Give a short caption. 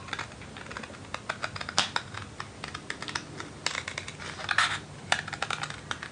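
Scissors cutting around a circle in a sheet of white paper: a run of short, irregular clicking snips, with a few brief rustles of the paper being turned between them.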